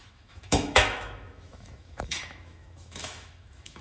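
Thin sheet-metal grill cabinet panels knocking as they are handled and pinned together: two sharp clanks with a short metallic ring about a second in, then a few lighter knocks and clicks.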